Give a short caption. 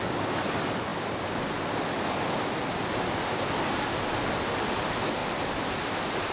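Ocean surf: waves breaking and washing over the rocks and sand in a loud, steady rush.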